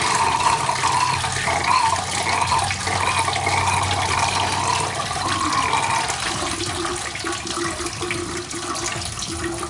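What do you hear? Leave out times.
Engine coolant pouring out of a disconnected radiator hose on a Triumph Daytona 675R and splashing into a metal basin as the cooling system is drained.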